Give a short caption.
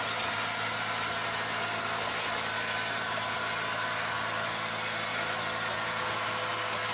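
Neato Botvac D7 robot vacuum running steadily on a hard floor: a constant motor hum with a held tone above it over a rushing noise, with a few faint clicks.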